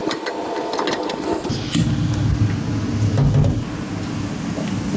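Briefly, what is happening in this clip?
A thermos water bottle being handled.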